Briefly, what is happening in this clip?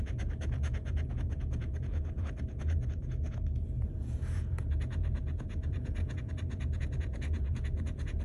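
A metal scratcher tool scraping the latex coating off a paper scratch-off lottery ticket in rapid, continuous short strokes, with a couple of brief pauses. The coating is gummy and a little hard to scratch.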